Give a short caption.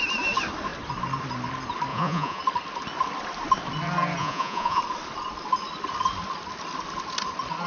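A moving flock of sheep: livestock bells ringing steadily.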